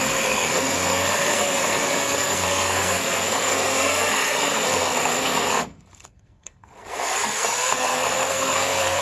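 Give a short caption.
EGO 14-inch 56-volt cordless chainsaw cutting through a thick hardwood beam, its electric motor giving a steady whine under load over the chain's rasp.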